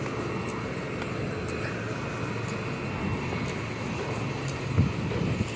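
Street traffic running past: a steady hum of vehicle engines and tyres, with a brief louder burst about four and a half seconds in.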